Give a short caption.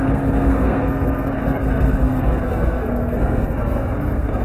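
Inline-four sportbike riding along at road speed, heard from a camera mounted on the bike.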